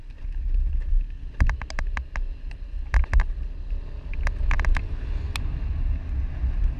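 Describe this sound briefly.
Wind buffeting the microphone of a camera on a moving motorcycle, a steady deep rumble mixed with road and engine noise, broken by frequent short sharp knocks and rattles.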